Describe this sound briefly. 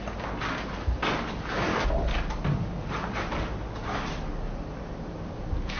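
Paintbrush swishing and scraping over a wall and a plastic drop sheet rustling under a kneeling painter.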